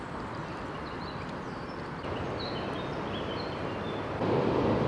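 Outdoor ambience: a steady rushing background with a few short, high bird chirps in the middle. A low rumble comes in about four seconds in and grows louder.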